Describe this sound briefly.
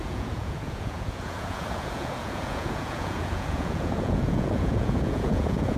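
Ocean surf breaking and washing up on a sandy beach, with wind rumbling on the microphone.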